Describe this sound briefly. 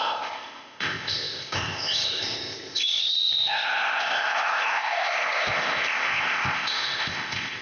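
Basketball game sounds in a gymnasium: the ball bouncing on the hardwood floor amid players' voices calling out, echoing in the large hall.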